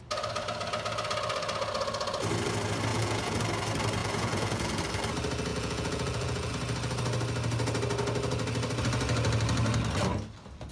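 Reciprocating saw cutting through a metal tube where it joins an old steel fuel tank. The saw starts just after the opening, runs steadily with a fast, even buzz of blade strokes, and stops abruptly about a second before the end.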